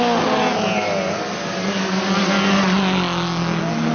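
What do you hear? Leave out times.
Rallycross race car engines running hard, the pitch climbing and dropping again and again with throttle and gear changes as cars race past.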